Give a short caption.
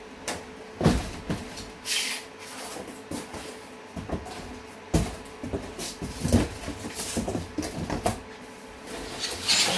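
Handling noise from unpacking: irregular knocks, clunks and rustles of objects and packaging being moved about.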